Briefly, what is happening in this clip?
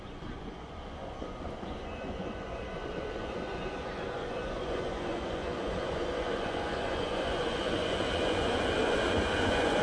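Siemens Nexas electric suburban train pulling in and slowing along the platform.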